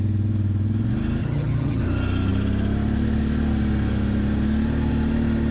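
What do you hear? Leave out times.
ATV engine running under the rider as it cruises over sand, its note rising and falling with the throttle several times over a steady drone.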